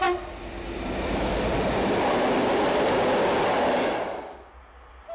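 A locomotive's horn sounds two short blasts, then the train passes at speed with a loud, swelling rush of noise that dies away about four seconds in. A brief horn-like tone comes just before the end.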